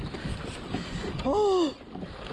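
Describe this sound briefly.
Wind buffeting the microphone and choppy water around a kayak: a rough, continuous rush.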